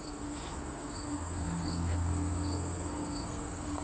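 Insects trilling steadily at a high pitch, with a softer short chirp repeating about every three quarters of a second and a low hum that swells and fades in the middle.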